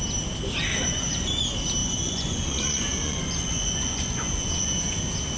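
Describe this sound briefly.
Outdoor garden ambience: birds chirping now and then over a steady low rumble and a constant high-pitched tone.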